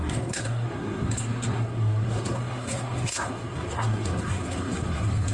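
Metal tongs clicking against a cup and plate as fried lumpiang Shanghai are lifted out, with a few sharp clicks and light crackling from more lumpia frying in oil, over a steady low hum.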